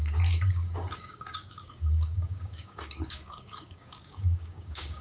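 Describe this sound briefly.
People eating snapper-head curry and rice with their hands: close chewing.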